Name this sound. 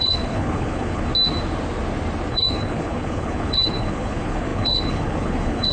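air conditioner beeper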